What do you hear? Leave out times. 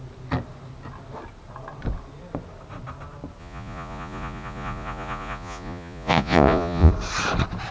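Pencil scratching along the edge of a floor board, heard close up as a run of quick faint scrapes.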